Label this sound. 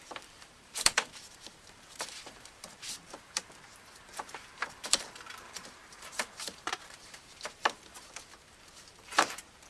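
dripping water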